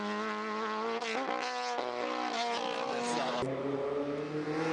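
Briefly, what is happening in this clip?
Small racing car's engine revving hard at high rpm under full throttle, its pitch dropping at each of several gear changes.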